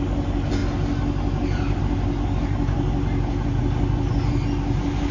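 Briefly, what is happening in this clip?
Dodge Challenger's Hemi V8 idling through a straight-piped exhaust with the mid muffler deleted, a steady deep rumble.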